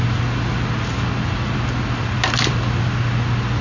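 Tiny hard plastic astronaut figures being picked up and handled, giving two or three quick light clicks about two and a half seconds in, over a steady low hum.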